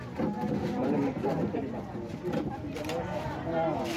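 Indistinct chatter of several people's voices, with no clear words.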